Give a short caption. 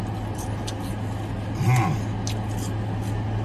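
Mouth-closed chewing of sweet potato fries with faint small clicks, over a steady low hum of the car idling, heard from inside the cabin.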